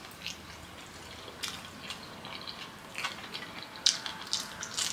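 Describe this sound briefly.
A person eating Ghanaian kenkey close to the microphone: quiet chewing with scattered small mouth clicks at an irregular pace.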